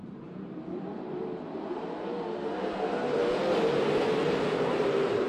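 A pack of 410 winged sprint cars accelerating together on a restart, their methanol V8 engines growing steadily louder for about four seconds as the field comes to the green, then holding at full throttle.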